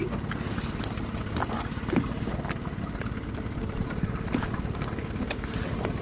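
A boat engine idling steadily with a fast, even low pulse, and a few sharp knocks and clicks from people and gear moving about the boats.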